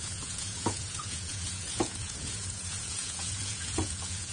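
A spatula stirring and pressing a dry potato-and-pea stuffing in a non-stick pan over high heat, with a soft sizzle and a few light knocks of the spatula against the pan.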